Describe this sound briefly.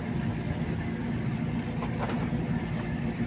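Fishing boat's engine running steadily: a constant low drone with a faint, steady high whine above it.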